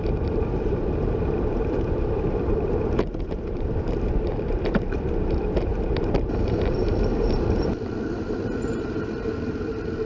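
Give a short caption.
Wind rushing over the microphone and tyre noise from a recumbent trike rolling along a road at speed, with a steady thin whine above it and scattered short knocks from bumps in the road.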